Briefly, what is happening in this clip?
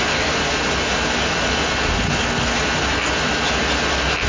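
Steady low hum and hiss of background noise, with a few faint taps scattered through it.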